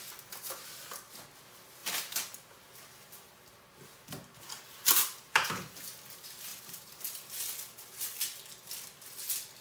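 Kitchen prep noises: scattered light clicks, taps and knocks of utensils and dishes. A louder pair of knocks comes about five seconds in.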